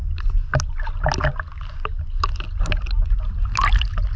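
Water splashing and sloshing in a shallow stream, a run of irregular short splashes over a steady low rumble.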